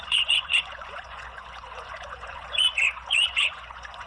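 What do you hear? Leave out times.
Orange-headed thrush singing in short bursts of quick, high, chattering chirps, with a steady rush of flowing water underneath.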